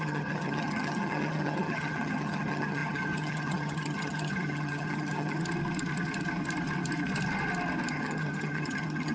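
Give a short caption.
Cruiser motorcycle engine running steadily at low revs, heard close up from the handlebars.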